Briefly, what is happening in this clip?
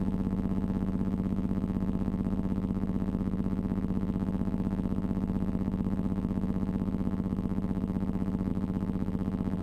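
Stuart Turner H1 stationary engine running steadily with a rapid even beat, unloaded.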